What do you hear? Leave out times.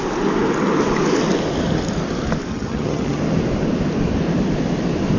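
Ocean surf washing up the beach, with wind buffeting the microphone.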